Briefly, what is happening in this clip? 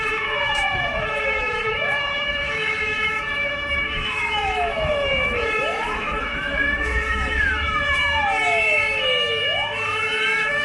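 Sirens of two fire engines sounding together.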